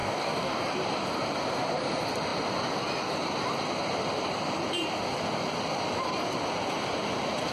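Steady rush of a large waterfall heard from across the gorge, an even roar of falling water, with a brief click about four and a half seconds in.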